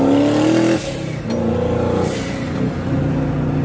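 Twin-turbo LSX V8 in a Camaro accelerating under load, heard from inside the cabin: the engine pitch rises for about a second, drops back, climbs again, then settles into a lower steady drone.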